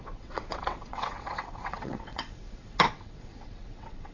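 Small plastic toy parts and screws clicking and rattling as they are handled and worked with a toy screwdriver, with one sharper click about three seconds in.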